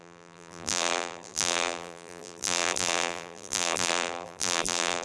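M4 carbine fired semi-automatically: eight sharp gunshots at an uneven pace, some in quick pairs, from about a second in to about five seconds in, each shot followed by a short echoing tail.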